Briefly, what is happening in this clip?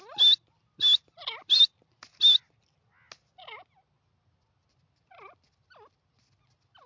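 Grey francolin calling.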